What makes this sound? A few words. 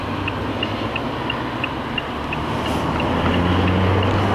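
car engine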